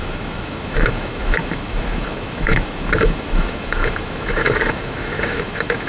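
About six scattered light clicks and knocks, with no engine running: handling and footstep noise from someone moving around a parked motorcycle.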